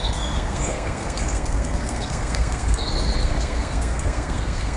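Outdoor countryside ambience: a steady low rumble under a light hiss, with a few short, faint bird chirps about a second apart and again about three seconds in.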